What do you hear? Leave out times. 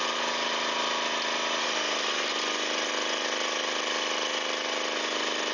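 Small engine driving a truck-mounted hydraulic well-pulling rig, running steadily while a monitor-well casing is pulled from cement grout. Its pitch dips and recovers several times as the load changes.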